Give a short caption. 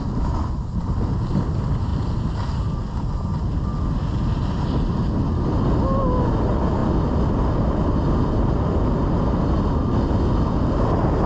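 Wind buffeting a GoPro action camera's microphone together with a snowboard scraping and sliding over packed snow on a downhill run.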